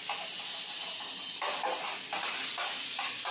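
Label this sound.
spoon stirring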